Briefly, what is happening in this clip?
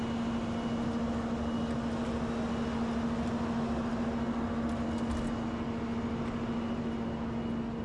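Rollback tow truck running its hydraulic winch.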